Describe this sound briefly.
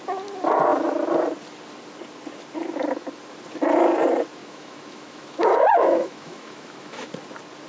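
Young Tibetan terrier puppies making short whining cries, four of them.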